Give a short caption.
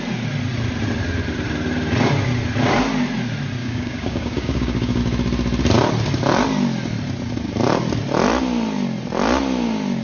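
2015 Kawasaki Ninja 300's parallel-twin engine revved in neutral through an eBay Yoshimura-style carbon slip-on exhaust.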